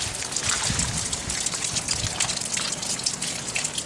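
Rain falling into standing water: a steady wash of running and splashing water with many small, sharp drips throughout.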